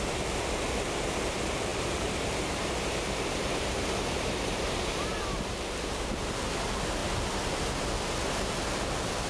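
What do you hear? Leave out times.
Steady rushing of wind and sea water past a moving car ferry, heard from its open deck as it churns up a wake, with a low steady hum beneath.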